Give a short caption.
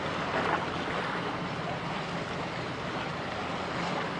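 Wind buffeting the microphone over the wash of choppy sea water, with short splashes now and then.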